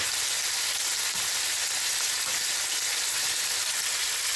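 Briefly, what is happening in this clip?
Food frying in hot oil.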